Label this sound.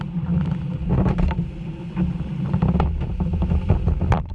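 boat engine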